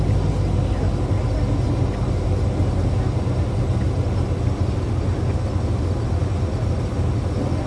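Steady road noise inside a moving car's cabin: a low rumble of engine and tyres on the road, with no breaks.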